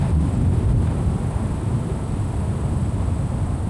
The sound of a distant thunderstorm. Please write in the comments where you used this sound. Thanks!
electricity, rain, storm, Thunder, thunderstorm, field-recording, weather, lightning, sparks, nature, phenomena, clouds, rumble, noise